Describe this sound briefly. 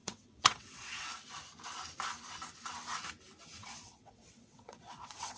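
Kate Spade pink jelly ballet flat being dangled from the toes and slipped on and off the foot.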